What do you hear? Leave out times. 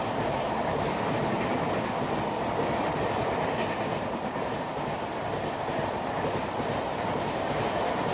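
Diesel locomotive's air horn blowing as an express train approaches.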